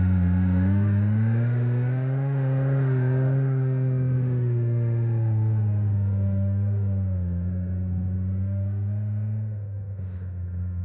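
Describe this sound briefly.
DKW Munga 4's three-cylinder two-stroke engine revving up and down as the off-roader drives over rough gravel tracks, getting louder as it comes close.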